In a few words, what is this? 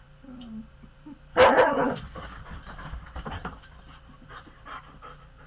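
dog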